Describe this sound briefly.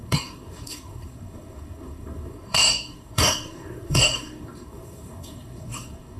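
A metal spoon clinking against ceramic dishes while eating: scattered light clinks.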